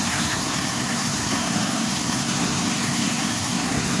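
A machine running steadily with a low drone under a constant hiss.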